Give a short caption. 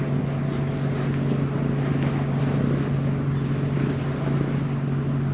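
Calico cat purring steadily while being stroked.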